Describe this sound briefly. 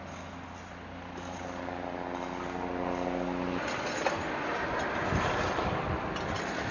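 Aircraft passing low overhead.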